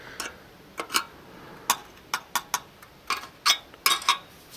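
Irregular light clicks and taps, about a dozen, from a screwdriver touching parts on a circuit board as the board is handled.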